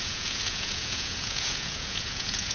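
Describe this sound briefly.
Steak sizzling on a grill grate over a wood fire: a steady frying hiss with a few scattered sharp clicks and crackles.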